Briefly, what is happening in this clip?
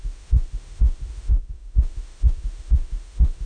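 A human heartbeat, a steady rhythm of low thumps, from a heart recovering after exercise.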